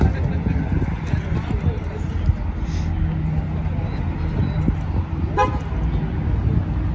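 A steady low rumble of car engines idling, with one brief car-horn toot about five and a half seconds in.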